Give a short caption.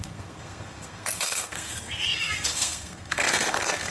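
A cat meowing, about four short calls spread through, while grocery bags rustle and things are knocked and set down on a hard floor.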